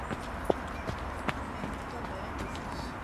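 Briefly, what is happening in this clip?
Steady outdoor background hiss with scattered sharp clicks and taps, irregularly spaced.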